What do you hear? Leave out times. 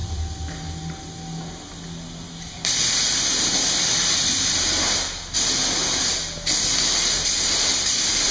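Compressed-air gravity-feed paint spray gun hissing as it sprays paint onto a boat hull.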